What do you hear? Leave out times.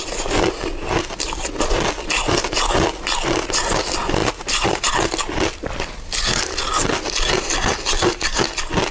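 Close-miked chewing of reshaped (pressed shaved) ice: a continuous run of rapid, crisp crunches as the compacted ice breaks up in the mouth.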